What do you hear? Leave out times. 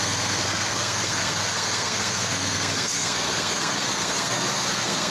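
Small petrol engine fitted to a homemade car, running steadily at an even speed.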